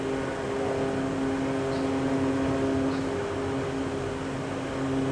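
A steady droning hum made of several held tones, running at an even level.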